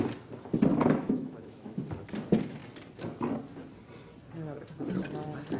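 Several voices talking and calling out in a room, no clear words, with a few sharp knocks in the first seconds.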